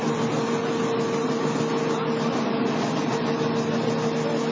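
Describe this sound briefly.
SKJ3 550 pellet production line running: a steady, loud mechanical drone of the pellet-making machinery with a constant humming tone.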